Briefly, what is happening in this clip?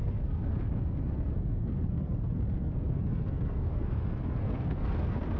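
Wind buffeting the camera microphone.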